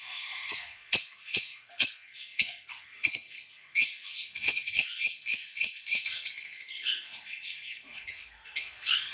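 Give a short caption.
Lovebirds chirping: runs of rapid, high-pitched chirps and chatter with short breaks between them.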